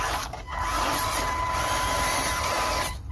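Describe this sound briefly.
Small electric RC crawler's motor and gearbox whining at a steady pitch under load as the truck strains up a steep, slippery muddy bank, over a steady hiss.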